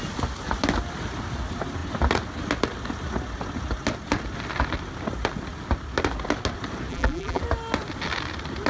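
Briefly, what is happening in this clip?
Aerial fireworks bursting: an irregular series of sharp bangs, some in quick pairs, over a low rumbling background.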